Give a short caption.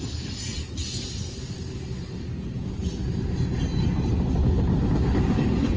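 Freight cars rolling past at close range: a steady rumble of steel wheels on the rails, with a high-pitched wheel squeal that comes and goes.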